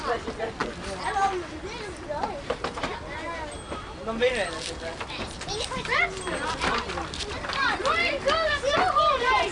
Stroomi Beach Tallinn, Carlo binaural walk
recording from the Sonic Surveys of Tallinn workshop, May 2010
Tallinn, Estonia, 21 May, 16:26